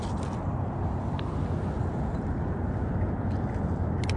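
Steady low rumble of wind buffeting the microphone, with a few faint clicks near the end as hands work a spinning reel.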